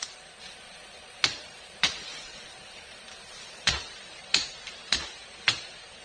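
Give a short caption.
Machete hacking at plant stems.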